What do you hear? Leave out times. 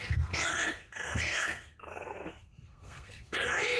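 A French bulldog and a French bulldog puppy vocalizing as they play-wrestle, in a string of short noisy bursts with brief pauses between them.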